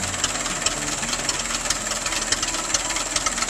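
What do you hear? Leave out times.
1919 Fordson tractor's four-cylinder engine running steadily.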